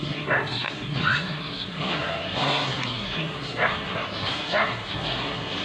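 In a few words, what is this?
animal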